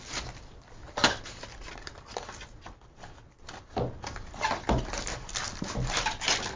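Foil wrapper and box packaging being torn open and crinkled while opening a box of baseball card packs, in irregular rustles and short crackles with a sharper snap about a second in.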